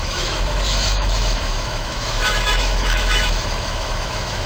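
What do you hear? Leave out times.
Semi-truck diesel engine running in street traffic.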